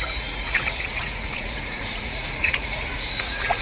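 Water sloshing in a plastic basin as raw chicken pieces are washed and turned by hand, with a few short splashes and knocks.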